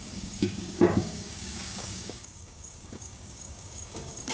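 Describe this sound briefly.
Water running in two spells.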